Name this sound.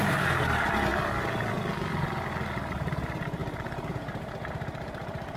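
ATV engine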